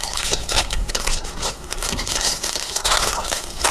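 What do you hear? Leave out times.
The plastic wrapper of a 2022 Topps Series 1 baseball card jumbo pack crinkling and tearing as it is opened by hand.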